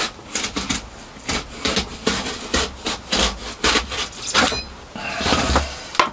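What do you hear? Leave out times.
Sharp knife drawn repeatedly along a steel rule, scoring and cutting foam board.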